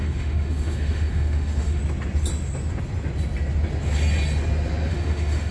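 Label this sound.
freight train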